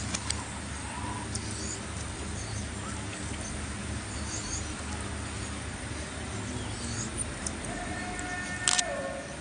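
Marmosets giving short, very high-pitched chirps and thin whistles scattered throughout, over a steady low background rumble. Late on, a lower wavering call and a few sharp clicks stand out.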